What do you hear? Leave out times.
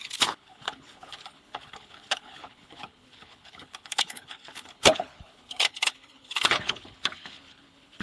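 Green bamboo poles being handled and knocked together: repeated sharp knocks and clatters.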